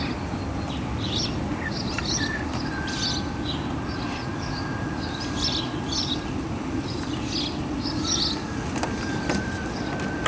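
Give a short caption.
Garden-scale model train running along its track.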